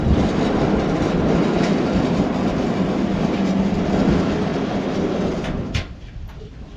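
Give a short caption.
Wood-Mizer LT40 band sawmill running.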